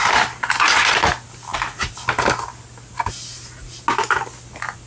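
Cardboard retail box and clear plastic packaging being handled as the contents are slid out: irregular crinkles, rustles and scrapes. They are loudest in the first second and a half, with further bursts about halfway through and near the end.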